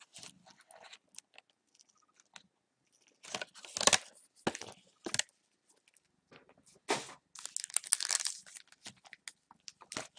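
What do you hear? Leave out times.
Trading-card packaging being handled and opened: plastic wrap and pack wrappers crinkling and tearing, in irregular bursts with short pauses between them.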